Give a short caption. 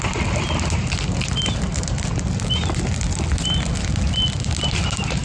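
Fire of dry chili stalks and grass burning, giving sparse, irregular crackles and pops.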